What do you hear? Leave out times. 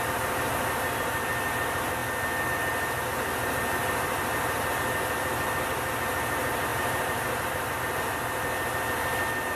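KiHa 187 series diesel express railcar idling at a standstill: a steady engine drone.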